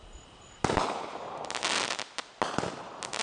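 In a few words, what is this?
firework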